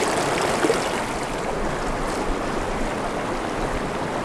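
Small mountain creek flowing, a steady rush of running water.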